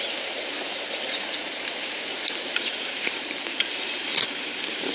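Sparse sharp clicks and light ticks from a dressage horse moving off from a halt and walking on grass, over faint outdoor background noise. The loudest click comes about four seconds in.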